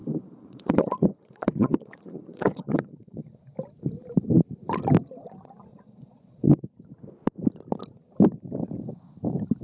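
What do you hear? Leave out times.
Water churning around a camera held underwater: muffled, irregular sloshing and gurgling surges with sharp knocks and clicks here and there.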